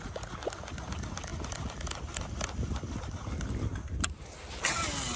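Low wind rumble on the microphone with faint ticking as a baitcasting reel winds in a lure. About four and a half seconds in, the reel's spool whirs out on a cast, its pitch sliding down as it slows.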